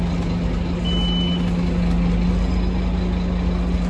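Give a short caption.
Scania OmniCity bus engine and driveline running, heard inside the passenger cabin.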